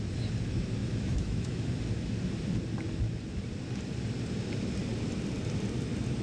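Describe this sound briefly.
Jet airliner on its takeoff roll and liftoff, heard from inside the cabin: a loud, steady rumble of engines at takeoff power and wheels on the runway.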